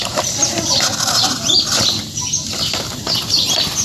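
Birds chirping in short repeated calls, with a few sharp clicks of plastic as a toy excavator's arm is worked, the loudest click near the end.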